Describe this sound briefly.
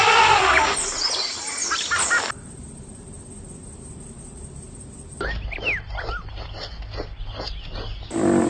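A run of separate animal calls.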